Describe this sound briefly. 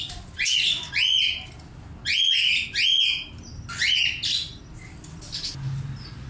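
Pet parrots in an aviary (a cockatiel and budgerigars) calling.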